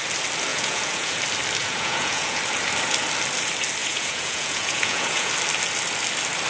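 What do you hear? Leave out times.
Torrential rain pouring down hard and steadily in a severe thunderstorm, driven by gusting wind.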